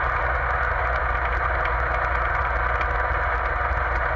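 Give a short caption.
Tractor engine running steadily as the tractor drives along the road, heard close from a camera mounted on it: a constant low engine drone with a steady high whine over it.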